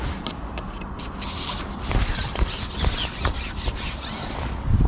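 Close handling noise: rubbing and scraping with many small clicks, denser for a couple of seconds in the middle, and a low thump near the end.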